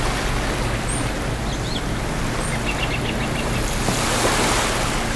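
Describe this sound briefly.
Steady rushing of a fast river through a rock canyon, swelling gently now and then, with a few faint short high chirps over it.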